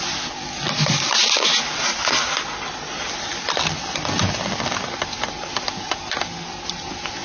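Small, sharp, irregular clicks and ticks as the snap latches of a Nokia N93's capture key cover module are pried open with the SS93 tool, with a run of clicks about half a second in and another around three and a half to four and a half seconds in.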